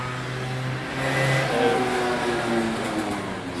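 A passing motor vehicle: its engine sound swells and then fades, loudest about two seconds in.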